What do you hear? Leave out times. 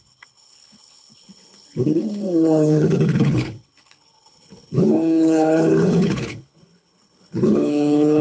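A male African lion roaring in a full bout.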